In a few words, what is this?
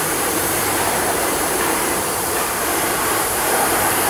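air tool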